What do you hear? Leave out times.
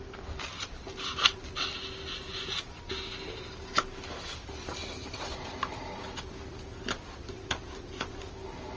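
Freshly sharpened Mora Companion knife whittling a seasoned yew blank.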